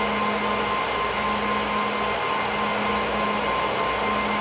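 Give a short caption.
Steady whir of cooling fans.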